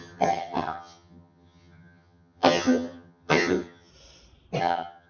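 A man gagging and coughing in five short, harsh bursts, retching at the stench of a dirty diaper.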